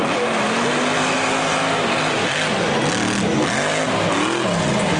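Mega truck engine revving hard as the truck races over a dirt course. There is one long pull, then the revs rise and fall several times in quick succession as the throttle is worked over the bumps.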